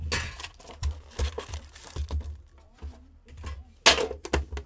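Foil hockey card packs crinkling as they are handled and lifted out of an Upper Deck Series 2 metal tin, with a few clicks and knocks from the tin and its plastic insert tray. The loudest rustle comes about four seconds in.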